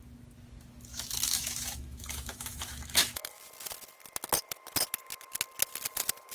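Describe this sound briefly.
Hard plastic grow-tent frame connectors and poles being handled and sorted, giving many irregular clicks and clacks, with crinkling of a plastic parts bag.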